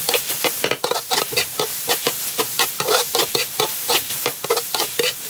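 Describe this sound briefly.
Metal spatula scraping and clinking rapidly against a wok as minced beef is stir-fried.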